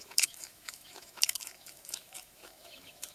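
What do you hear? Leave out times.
A person eating close to the microphone: wet chewing with irregular sharp crunches, as bites of shrimp laab and fresh kradon leaves are chewed.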